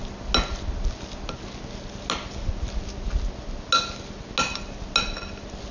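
A spoon stirring mashed potatoes in a glass mixing bowl, clinking sharply against the glass about five times, each clink leaving a short ring, with soft stirring in between.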